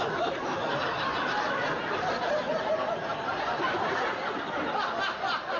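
A room full of people laughing continuously, studio audience and cast together.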